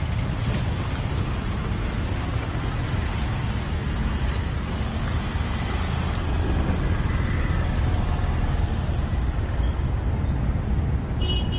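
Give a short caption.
Steady rumble of busy road traffic: cars, vans and motorcycles running past.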